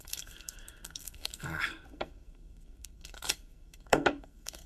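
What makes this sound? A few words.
card pack wrapper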